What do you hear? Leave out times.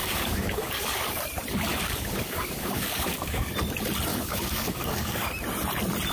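Wind buffeting the microphone over the wash of sea water against a kayak, gusting unevenly.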